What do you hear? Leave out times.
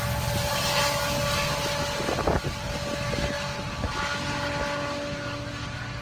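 GO Transit diesel-hauled bilevel commuter train pulling out.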